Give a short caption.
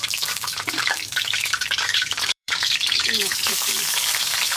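Hot oil in a cooking pot sizzling with whole spices (white cardamom, cinnamon, bay leaves) being fried and stirred. A light metallic ring comes first.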